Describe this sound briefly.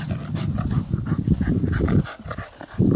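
Australian cattle dog panting hard close by, in two bouts.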